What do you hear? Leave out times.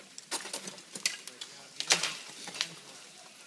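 Ice axe picks and crampon points striking frozen waterfall ice in irregular sharp clicks and taps.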